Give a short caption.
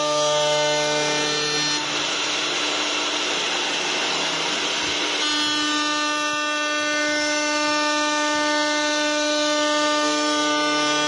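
Electric router spindles of a wood CNC lathe whining steadily as they cut spiral twists into square wooden blanks.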